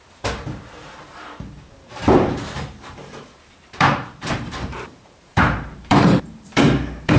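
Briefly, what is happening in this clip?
Wood-on-wood knocks and thuds as a heavy wooden panel is worked into a wooden cabinet opening and settled onto its bracing: scattered knocks.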